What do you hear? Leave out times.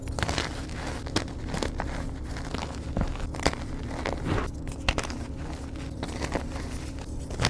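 Fingers crushing and crumbling soft reformed, dyed gym chalk in a bed of chalk powder: a dense run of soft crunches and crackles.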